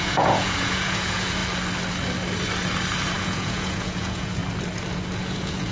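Liquid wheat-flour paratha batter sizzling on a hot nonstick frying pan as it is poured in and spread with a steel ladle. The hiss swells as the batter goes in and slowly dies down, with one sharp knock of the ladle on the pan about half a second in.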